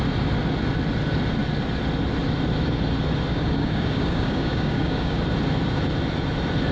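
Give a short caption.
Running noise inside a diesel local train: the engine's steady drone with the rumble of wheels on rail.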